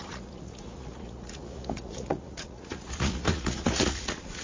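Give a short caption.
Clicks and knocks of gear being handled on a plastic fishing kayak.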